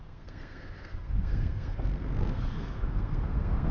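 Wind buffeting the microphone outdoors, a low rumble that picks up about a second in.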